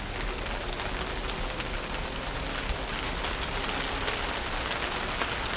Sintra, trail towards Castelo dos Mouros - rain in the forest
heavy rain in the forest + birds. construction works sounds in the distance
Sintra, Portugal, September 2013